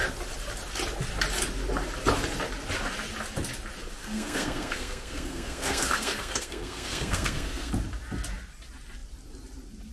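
Footsteps and scuffs on a debris-covered floor with rustling of clothing and a backpack, broken by irregular knocks and crunches; it quietens near the end.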